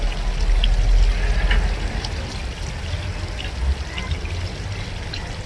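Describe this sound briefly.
A small shallow stream babbling and trickling steadily, with low rumbles swelling and fading beneath it.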